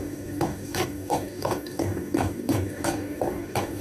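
Wooden spoon stirring a stiff, thickened soap paste in a metal pot, clicking against the pot in a string of uneven knocks about three a second.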